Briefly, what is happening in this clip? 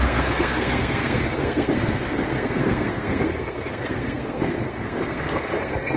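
Road tourist train, a small motor tractor dressed up as a steam locomotive pulling open carriages, driving past on the street.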